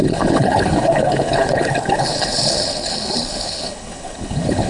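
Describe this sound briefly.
Scuba diver breathing through a regulator, heard underwater: a short hiss on each inhale.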